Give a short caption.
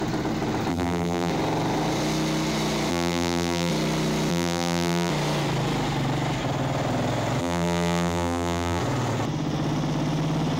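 2012 Kawasaki KX450F's single-cylinder four-stroke engine starting at once and running smoothly.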